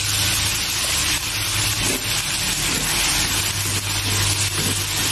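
Shrimp sizzling in a frying pan as fish sauce and seasoning cook into them, with a steady hiss and a low hum underneath. Chopsticks stir the shrimp in the second half.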